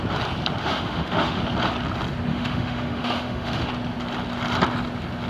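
Wind buffeting the microphone, with the irregular crackle of greenhouse polyethylene film flapping and rustling in gusts. A faint steady hum joins about one and a half seconds in.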